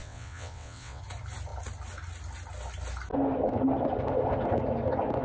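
A husky's wet, soapy fur being rubbed and scrubbed, a soft wet rubbing that turns louder and more muffled about three seconds in.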